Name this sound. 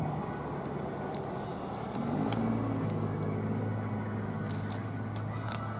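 engine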